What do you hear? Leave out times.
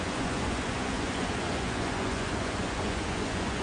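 Steady rushing room noise of a large terminal lobby.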